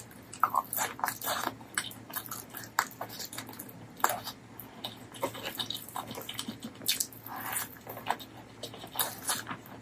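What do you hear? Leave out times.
Close-miked wet chewing and lip smacking of a person eating saucy mutton curry.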